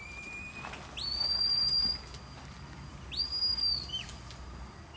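Sheepdog handler's whistle commands to a herding dog working sheep. First a slightly rising note, then a long, flat, high note, then a shorter high note that falls off at its end, followed by a quick falling chirp.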